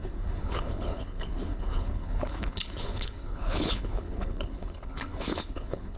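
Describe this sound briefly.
Close-miked eating: crunchy bites into fried, sauce-coated food and chewing, in scattered crackles with a few louder crunches, over a steady low hum.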